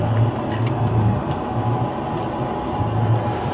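Yanmar 4JHE four-cylinder marine diesel of a sailboat running at low speed while the boat leaves its berth: a steady low throbbing hum.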